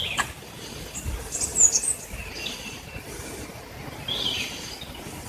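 Wild songbirds calling in several short, high chirps and sliding phrases spread a second or two apart, over a steady low rumble.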